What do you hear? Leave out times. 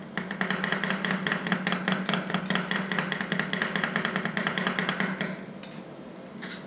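Two steel spatulas chopping and scraping on a stainless steel ice cream cold plate, working chocolate and hazelnut pieces into the frozen ice cream base.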